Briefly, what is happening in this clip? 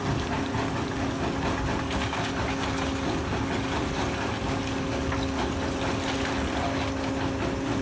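Herbst HAC700 PTO-driven stone crusher running off a tractor: a steady loud mechanical drone.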